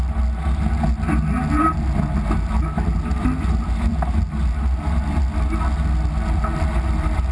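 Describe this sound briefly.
IFA L60 4x4 truck driving, heard close under the chassis by the front wheel: a steady, heavy low rumble of engine and drivetrain mixed with tyre noise on wet gravel and water spraying off the wheel. It starts suddenly, with no let-up.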